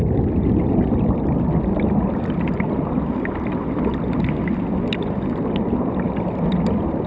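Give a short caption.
Muffled rushing and bubbling of water heard by a submerged camera, a steady low noise.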